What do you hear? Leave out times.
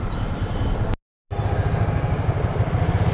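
Motorcycle riding in town traffic.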